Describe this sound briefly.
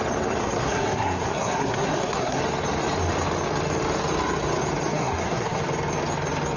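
LYAN-1850 solidboard laminating machine running: a loud, steady mechanical din of rollers and conveyors.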